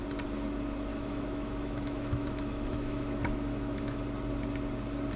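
Computer mouse buttons clicking, about half a dozen quick clicks, several as close press-and-release pairs, over a steady low hum.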